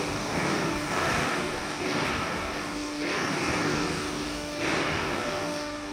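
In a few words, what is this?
factory machinery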